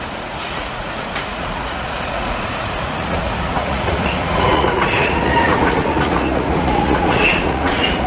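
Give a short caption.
Vienna U-Bahn metro train running past on its track, with a rumble and clacks of the wheels over rail joints.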